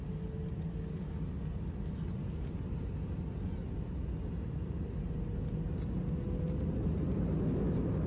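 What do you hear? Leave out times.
Airbus A320 jet engines heard from inside the cabin, spooling up to takeoff power.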